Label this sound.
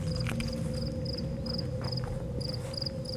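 cricket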